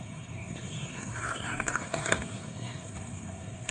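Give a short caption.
A metal spoon turning soaked boras over in a bowl of whisked curd.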